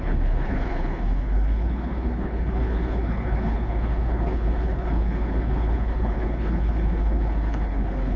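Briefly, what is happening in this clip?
Kirovets K-700A tractor's diesel engine running steadily under load, heard from inside the cab.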